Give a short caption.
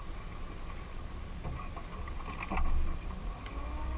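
Small boat at sea with a steady low engine hum, wind and water around the hull.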